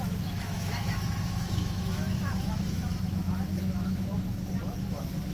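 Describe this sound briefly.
A motor vehicle engine running steadily close by.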